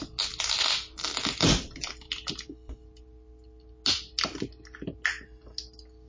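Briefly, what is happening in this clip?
Small phone parts being worked with hand tools during disassembly: scattered clicks, crackles and taps.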